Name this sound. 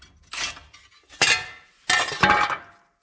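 power tool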